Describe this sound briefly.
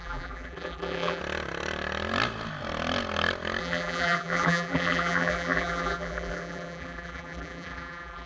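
Racing motorcycle engine revving hard and backing off again and again, heard from a camera mounted on the bike, with clicks and clatter of snow and dirt spray hitting the camera.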